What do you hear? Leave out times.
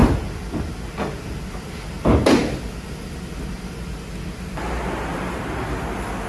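Two loud knocks with a couple of fainter ones between them, over a low steady hum, from work around a car in a repair shop.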